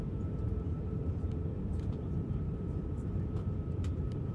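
Steady, loud cabin noise inside an Airbus A321 airliner in flight: a deep, even rumble of engines and airflow, with a faint steady hum from the turbofans running through it.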